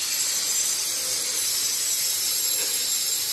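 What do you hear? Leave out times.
Handheld angle grinder grinding the broken end of a steel worm shaft: a steady, high-pitched grinding.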